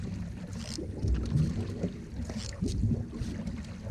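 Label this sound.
canoe paddling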